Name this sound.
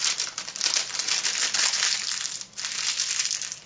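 plastic wrapping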